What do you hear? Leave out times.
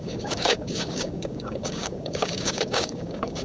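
Hand ratchet loosening the steel transmission oil pan bolts under the van.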